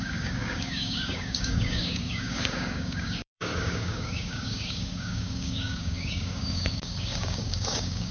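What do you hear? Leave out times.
Birds chirping: many short, quick falling chirps over steady low background noise.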